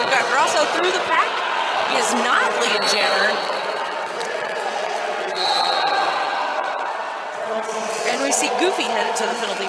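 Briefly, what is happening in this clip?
Quad roller skates on a hall floor during a jam: many short squeaks from wheels and stops sliding on the floor.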